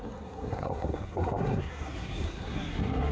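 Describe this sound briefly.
Distant whine of an RC glider's small electric motor and propeller in flight, a thin steady tone that shifts in pitch as the throttle changes. Wind buffets the microphone with a low rumble that swells and fades.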